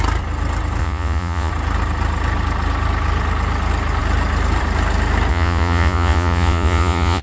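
Diesel engine of a Sonalika DI-42 RX tractor running steadily while it pulls a potato digger through the soil: a constant low rumble with a wash of noise above it. It cuts off abruptly near the end.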